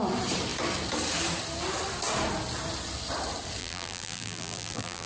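Chicken and tomato kebabs sizzling on skewers over a charcoal grill, with a few sharp clinks as metal skewers are set down on the grill's edge.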